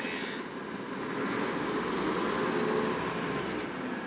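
Steady engine and road noise heard inside the cab of a moving tractor-trailer truck.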